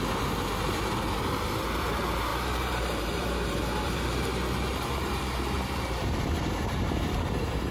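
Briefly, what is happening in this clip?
Kubota M6040SU tractor's diesel engine running steadily under load, pulling a rotary tiller through the wet mud of a rice paddy.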